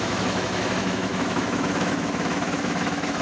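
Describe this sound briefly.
Single-cylinder diesel engine of a two-wheel power tiller running a homemade rice huller, with a rapid, even knocking beat.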